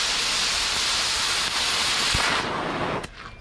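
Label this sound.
cutting torch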